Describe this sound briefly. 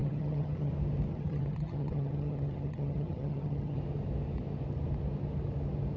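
Cabin sound of an Airbus A321's turbofan engines running steadily at low power, heard from a window seat beside the engine: a constant low hum over a steady rushing noise.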